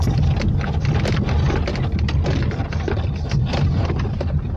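Car cabin noise while driving over a badly broken, potholed road: a steady low rumble of engine and tyres with frequent short knocks and rattles as the car jolts over the holes.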